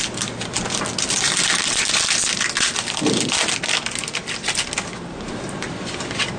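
Wrapper of a 2008 Upper Deck SPX Football card pack being torn open and crinkled by hand: a rapid crackling, densest in the first three and a half seconds, that dies away after about four and a half seconds.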